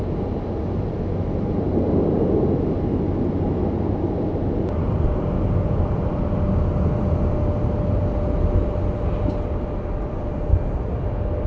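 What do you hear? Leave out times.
Distant jet airliner engines at takeoff power.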